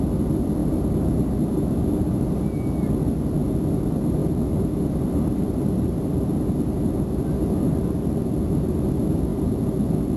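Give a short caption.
Steady cabin roar of a Boeing 737 in flight, heard from a window seat: the jet engines and rushing airflow make an even, low-pitched noise.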